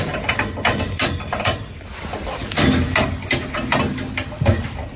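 Hand wrenches clicking and tapping against the pilot burner tubing fitting on a boiler's gas valve as the fitting is loosened: a dozen or so irregular sharp metal clicks.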